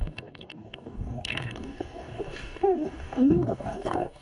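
Pool water churning and bubbles gurgling, heard with the camera underwater, as a swimmer blows out air below the surface. About three seconds in come a few short sliding vocal sounds, rising and falling.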